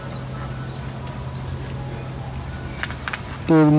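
A steady, high, even insect drone, like crickets, with a low steady hum beneath it. Near the end a man's voice comes in briefly and loudly, falling in pitch.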